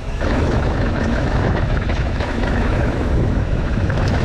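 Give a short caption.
Wind rushing over the microphone, with the tyres and frame of a mountain bike clattering over rough, rocky trail on a fast descent.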